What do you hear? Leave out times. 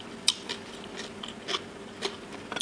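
Close-up eating sounds: crisp crunching bites and chewing of raw cucumber sticks, as short clicks scattered irregularly through, over a steady low hum.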